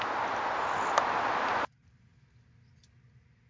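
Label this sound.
ambient noise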